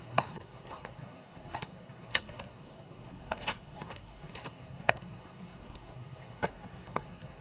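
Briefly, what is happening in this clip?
Parchment paper crinkling and rustling as it is pressed into a metal loaf pan, loudest in two bursts. In the later part the crinkling gives way to a scatter of light clicks and taps.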